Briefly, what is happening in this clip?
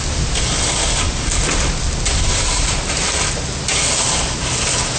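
Metal garden rake dragged back and forth through crushed-stone gravel: gritty scraping and rattling of stones in repeated strokes, with a few sharper clicks.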